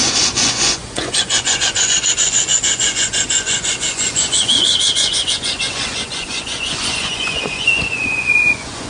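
Small brass bell rung with quick repeated strokes, its high ringing tone pulsing and then fading out over several seconds.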